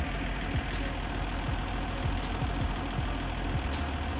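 Tractor engine running at a steady idle, an even low chugging with no change in speed.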